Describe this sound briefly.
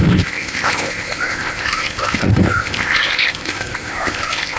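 Kayak paddle strokes in lake water.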